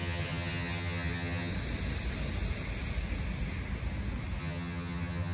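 Steady outdoor background noise dominated by a heavy low rumble, with no distinct events.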